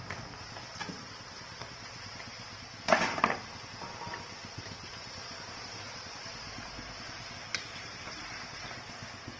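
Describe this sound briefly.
Moong dal deep-frying in hot oil in a kadai: a steady high sizzle with faint ticks.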